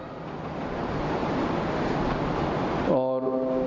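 Steady rushing background noise with no rhythm or pitch, filling a pause in a man's speech over a microphone. His voice comes back about three seconds in, on a drawn-out syllable.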